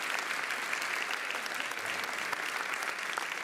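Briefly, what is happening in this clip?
An audience applauding, with steady, dense clapping.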